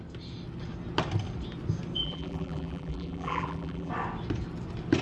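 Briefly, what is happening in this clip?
Silicone spatula stirring and scraping mashed potatoes in a stainless steel mixing bowl, with sharp knocks of the spatula against the bowl a few times.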